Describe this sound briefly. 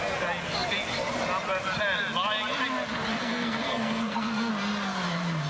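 Peugeot 306 Maxi rally car's engine revving hard at high revs.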